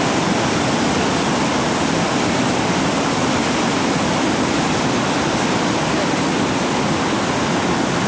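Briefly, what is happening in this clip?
Whitewater rapid rushing steadily: a loud, even wash of churning water at a big river drop.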